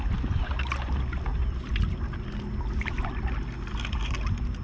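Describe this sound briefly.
Shallow seawater sloshing among rocks over a steady low rumble on the microphone, with small scattered splashes.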